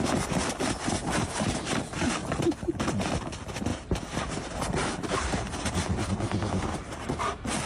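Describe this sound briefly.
Many irregular crunching footsteps on packed snow, including a dog high-stepping in snow boots.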